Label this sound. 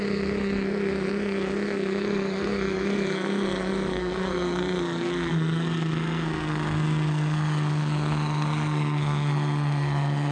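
tractor engine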